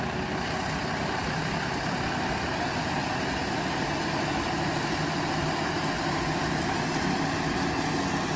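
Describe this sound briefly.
Tractor engine running steadily, driving a wheat thresher through its shaft as wheat sheaves are fed in.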